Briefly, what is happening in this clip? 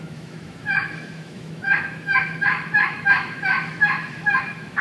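Turkey call imitating a hen turkey yelping.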